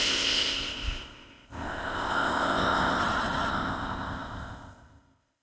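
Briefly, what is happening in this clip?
Slow, deep, amplified breathing, like the Earth breathing.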